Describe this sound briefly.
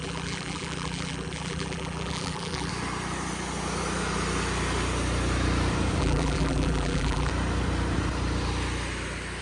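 Honda gasoline engine of a truck-mounted pressure washer running steadily, driving the pump.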